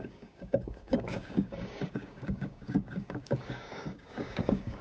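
A piece of 3x2 timber being pushed and knocked into the gap beside a car battery in a wooden battery box: a run of irregular wooden knocks and scrapes, a fit that is a tiny bit too tight.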